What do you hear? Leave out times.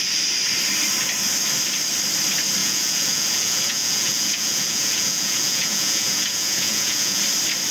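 Sawmill log-cutting band-saw machine driven by an old diesel engine, running steadily with a constant high-pitched whir.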